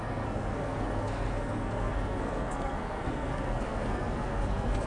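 Steady driving noise inside the cabin of a 1996 Buick Roadmaster Estate wagon cruising along: a low road-and-tyre rumble with the engine running under it.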